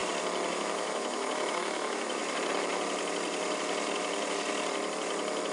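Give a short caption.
Small metal lathe running.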